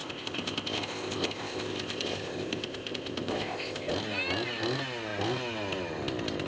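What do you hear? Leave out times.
Two-stroke chainsaw engine running steadily for the whole stretch, with people's voices over it in several places.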